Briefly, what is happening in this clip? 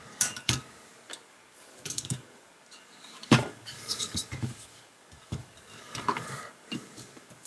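Scattered clicks, clinks and light scrapes of a die-cast 1:18 model car body being handled and pried at with a small screwdriver.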